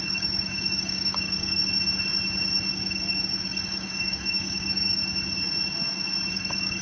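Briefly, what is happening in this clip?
A steady high-pitched whine held on two tones, one an octave above the other, over a low steady hum, with a few faint ticks.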